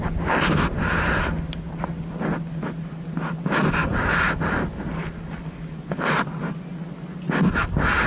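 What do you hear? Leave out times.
A person breathing close to the microphone in short, irregular breaths over a steady low hum.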